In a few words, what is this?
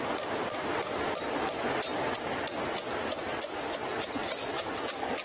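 pestle pounding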